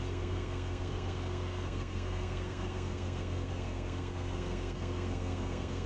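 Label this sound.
buggy engine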